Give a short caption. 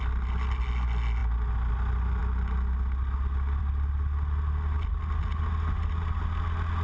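Racing kart engine heard from onboard at speed, its pitch rising and falling with the throttle through straights and corners, over a heavy low wind rumble on the microphone.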